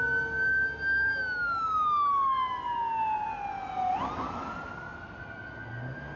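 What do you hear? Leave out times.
Sirens on a fire engine and an ambulance responding together. Several wails rise and fall over one another.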